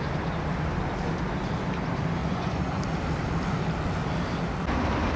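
Steady low rumble of city traffic, heard as outdoor background noise, which steps up and grows louder about five seconds in.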